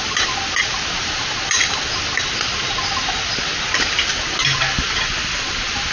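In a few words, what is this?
clicks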